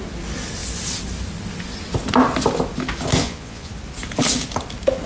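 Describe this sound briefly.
A gel polish bottle being handled and set down on a table: a few light, scattered clicks and taps of its plastic cap and glass.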